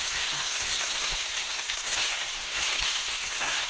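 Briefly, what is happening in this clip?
Sliced meat sizzling and frying on a hot cast-iron griddle pan, turned with wooden tongs.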